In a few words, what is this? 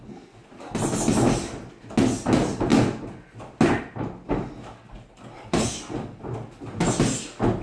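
punchbag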